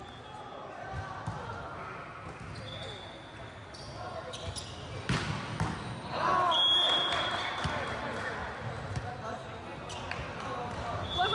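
A volleyball struck twice in quick succession, two sharp slaps about half a second apart around halfway through, followed by players shouting. The sounds echo in a large hall.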